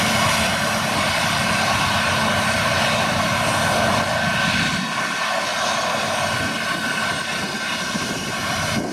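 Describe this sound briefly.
Claas Lexion combine harvesters running at work threshing rapeseed.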